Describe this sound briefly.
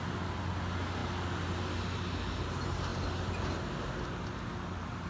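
Loram rail grinder train passing close by with its grinding units running: a loud, steady roar of grinding over the hum of its diesel engines.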